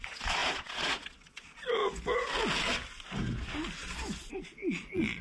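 Old wooden window frame being wrenched out of a brick wall opening: crunching and scraping of wood and crumbling mortar, then a run of short sounds falling in pitch, about three a second, as it is forced loose.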